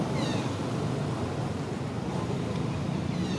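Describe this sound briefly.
Short high-pitched animal calls that slide down in pitch, heard several times over a steady background hiss.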